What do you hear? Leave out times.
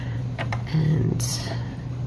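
A woman murmuring and whispering under her breath.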